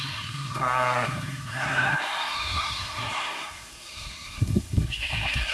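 A herd of sheep and goats bleating, several wavering bleats one after another. A low steady hum stops about two seconds in, and a few low thumps come near the end.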